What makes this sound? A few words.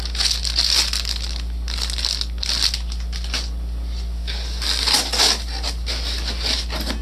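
plastic bag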